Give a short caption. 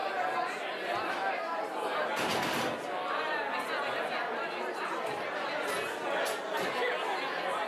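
Many people chatting at once in a large hall, a steady mingle of overlapping conversations with no single voice standing out.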